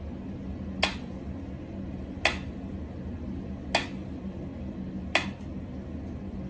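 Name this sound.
metronome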